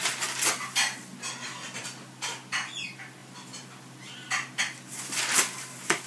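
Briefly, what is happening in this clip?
Young African grey parrot moving on a wooden floor: irregular scratchy taps and rustles from its claws and wings.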